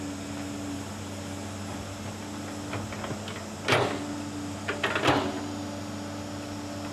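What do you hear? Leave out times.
Tracked hydraulic excavator's diesel engine running steadily under digging load.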